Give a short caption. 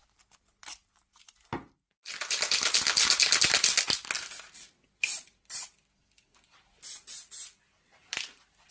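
Aerosol spray can spraying red paint onto cast-iron grinder parts: one longer hiss.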